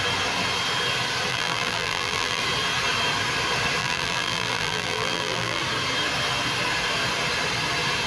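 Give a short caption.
Handheld hair dryer blowing steadily, a constant rushing noise with a thin high whine. Indistinct voices sound faintly beneath it.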